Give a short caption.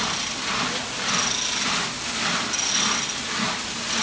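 Hand chain hoist being pulled to lower a drum mixer head, its chain rattling over the hoist with rapid ratchet-like clicking.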